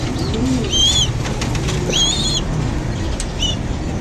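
Racing pigeons cooing, with a flutter of wings and two short high chirps about one and two seconds in, over a steady low rumble.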